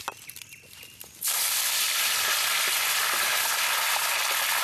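Green leaves, likely mint, deep-frying in hot oil in an iron kadai: a loud, steady sizzle that starts abruptly about one and a half seconds in.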